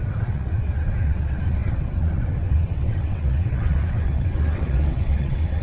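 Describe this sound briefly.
Geese honking faintly in the distance, a few scattered calls over a steady low rumble.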